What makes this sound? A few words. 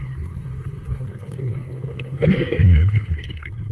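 water splashing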